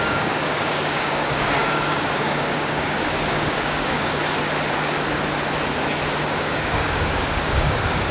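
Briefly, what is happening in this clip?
Rushing water of river rapids: a steady even hiss.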